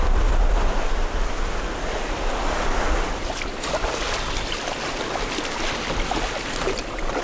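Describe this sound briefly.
Wind buffeting the microphone with a steady low rumble, under which a large flock of geese calls overhead.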